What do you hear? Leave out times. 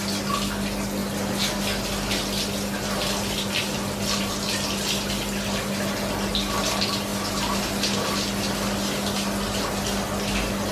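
Water spraying from a handheld shower hose onto a plastic split-AC air filter, rinsing the dust out and splashing onto a tiled floor and into the floor drain. It is a steady hiss and splatter throughout, with a faint steady low hum underneath.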